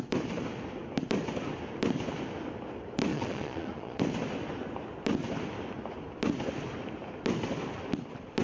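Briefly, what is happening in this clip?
An 84-shot fireworks cake (SU 002-84, 30 mm and 63 mm shots) firing in steady succession.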